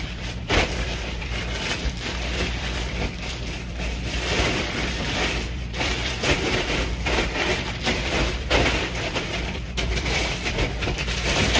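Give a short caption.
Clothes and other items rustling and crinkling as they are handled and stuffed into a fabric duffel bag.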